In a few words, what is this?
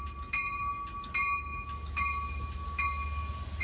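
train bell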